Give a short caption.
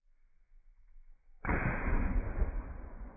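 The tail of a 12-bore double-barrel shotgun blast.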